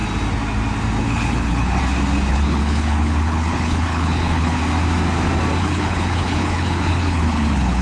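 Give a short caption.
Heavy diesel earthmoving machinery running under load: a loud, deep engine drone whose revs dip and rise several times.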